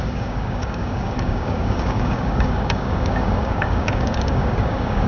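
A few sharp, light clicks from a click-type torque wrench and metal tools on the HH7 robot's S-axis motor fixing bolts, two close together at the very start and more scattered singly after. Under them runs a steady low background hum.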